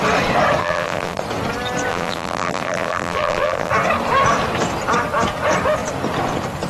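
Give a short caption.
A small dog barking repeatedly, in short barks at irregular intervals.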